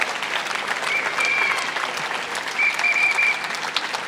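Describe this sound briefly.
Large crowd applauding steadily, with a few brief high tones over it.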